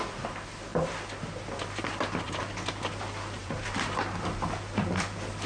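Slow footsteps and rustling clothing: irregular soft knocks and scuffs a second or so apart, over a steady low hum.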